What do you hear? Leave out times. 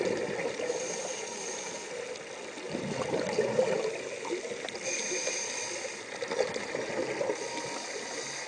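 Scuba diver's breathing through a regulator, heard through an underwater camera housing.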